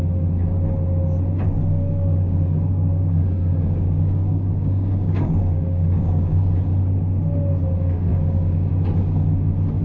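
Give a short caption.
Excavator's diesel engine running steadily under load, heard from inside the cab, with a thin hydraulic whine that dips briefly now and then as the boom and bucket work. A few sharp knocks stand out over the engine.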